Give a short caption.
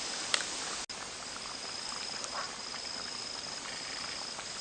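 Steady high-pitched trill of calling wildlife over a constant low hiss, with scattered faint clicks and short sounds of someone eating from a bowl.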